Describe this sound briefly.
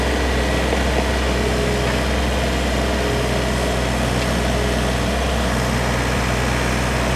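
Komatsu PC35MR mini excavator's three-cylinder diesel engine running at a steady speed.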